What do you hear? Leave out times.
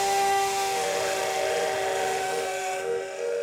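C56 steam locomotive's whistle blowing one long, steady note with several pitches sounding together.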